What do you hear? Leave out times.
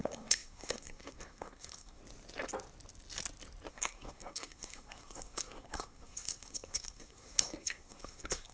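A person biting and chewing braised meat close to the microphone.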